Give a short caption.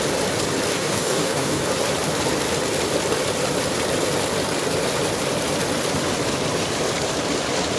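Tubewell outlet pipe pouring a heavy, steady gush of water into a concrete tank, splashing and rushing.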